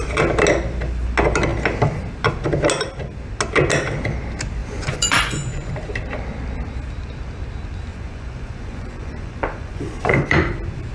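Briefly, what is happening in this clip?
A steel wrench clicking and clinking against the hex plugs of a pressure washer's pump head as they are loosened.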